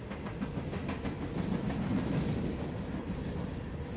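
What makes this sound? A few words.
freight train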